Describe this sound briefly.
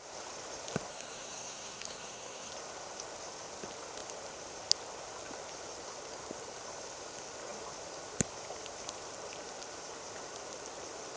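Steady rain falling into a shallow puddle: a constant even hiss with scattered sharp ticks of single drops landing close by, a handful of them much louder than the rest.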